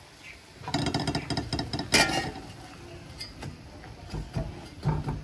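Metal spatula clinking and scraping against an aluminium pan and dish, busiest about a second in, with one sharp clink about two seconds in, then a few light taps.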